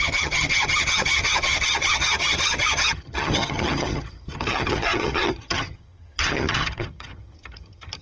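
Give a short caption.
Hacksaw cutting through a fiberglass sheet.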